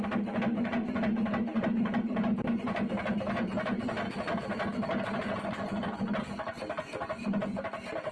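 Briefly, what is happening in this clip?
Festival drum troupe playing fast, continuous drumming amid a dancing crowd.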